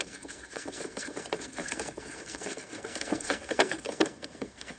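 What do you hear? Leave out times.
A screwdriver turning screws out of the metal side panel of a Jura Impressa S9 espresso machine, with the screws being handled: a run of small irregular clicks and scrapes of metal on metal.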